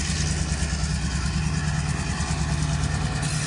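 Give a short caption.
Two diesel locomotives of different sizes running as they pull slowly past, a deep steady engine rumble that grows louder as they come close.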